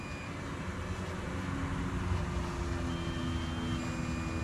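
Drone low-battery warning beeping: a two-note alert, a higher beep followed at once by a lower one, about three seconds in, with the tail of the previous lower beep at the very start. Under it runs a steady low rumble.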